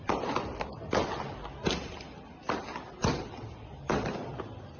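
Aerial fireworks cake (multi-shot battery) firing shot after shot: seven sharp bangs with a short echo after each, at uneven gaps of under a second.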